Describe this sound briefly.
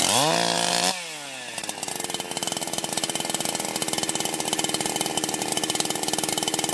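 Husqvarna two-stroke chainsaw restarted on choke.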